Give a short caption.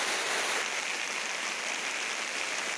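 Canal swollen by storm rain, fast muddy floodwater rushing along it in a steady rush of noise, near to overflowing.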